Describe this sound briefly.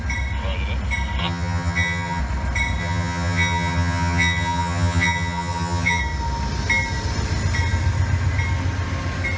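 GE P42DC diesel locomotive with a V16 engine pulling away and passing close by.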